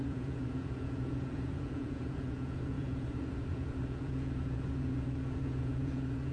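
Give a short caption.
Dover traction passenger elevator, modernised by ELCON, heard from inside the cab as the car travels down to the ground floor.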